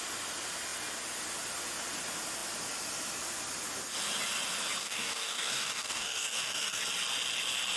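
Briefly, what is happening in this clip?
Gilbert American Flyer HO model locomotives running on the layout with freight cars in tow: a steady whirring hiss of their small electric motors and the wheels on the track.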